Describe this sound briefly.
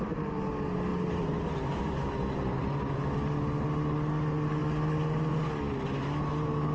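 Ski-Doo snowmobile engine running under way, its pitch shifting with the throttle.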